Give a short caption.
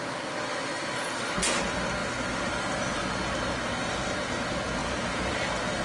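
Beckett AFG oil burner running steadily with its blower and fuel pump turning while the pump is bled of air.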